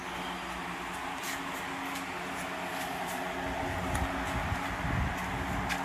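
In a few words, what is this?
caster wheels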